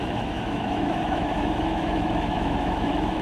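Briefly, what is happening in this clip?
Large four-wheel-drive tractor's diesel engine running steadily under load as it drags a heavily weighted sled across gravel.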